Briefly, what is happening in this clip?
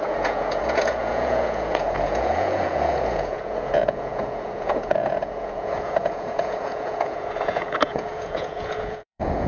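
Jeep Cherokee engine revving up and down as the off-roader works through snowy brush, with a steady whine alongside.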